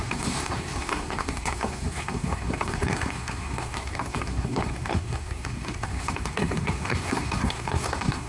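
Rain falling: scattered drops ticking irregularly, a few a second, over a soft hiss.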